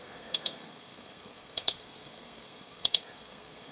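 Computer mouse button clicking: four pairs of short, sharp clicks, one pair a little over every second, with a quiet room in between.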